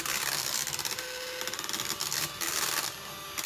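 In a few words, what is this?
hand mixer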